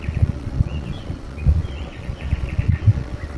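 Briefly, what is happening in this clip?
Outdoor rural ambience.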